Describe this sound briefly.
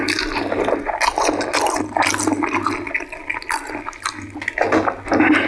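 Close-up eating sounds: irregular chewing and biting of oven-baked chicken drumsticks.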